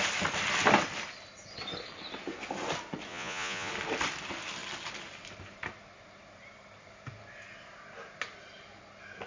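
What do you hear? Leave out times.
Plastic bag of ion-exchange resin crinkling and rustling as it is opened and handled, with a few sharp clicks.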